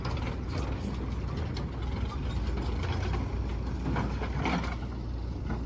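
Diesel engines of a JCB 3DX backhoe loader and a tractor running steadily with a low rumble, with scattered knocks and rattles, the loudest about four to five seconds in.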